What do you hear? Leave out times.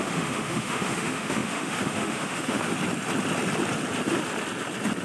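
Irrigation water gushing steadily out of the open end of a black plastic pipe onto a flooded, muddy field.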